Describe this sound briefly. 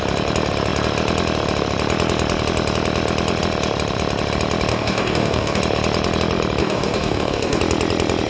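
Small Stihl two-stroke chainsaw idling steadily.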